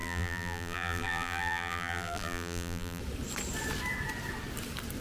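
Rooster crowing faintly a few times, the longest and fullest crow about a second in. A couple of sharp clicks come near the middle.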